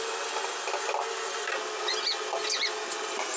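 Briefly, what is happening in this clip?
A plastic mug scooping water out of a nearly empty glass aquarium: scattered clicks, knocks and short squeaks of plastic rubbing on wet glass, over a steady hum.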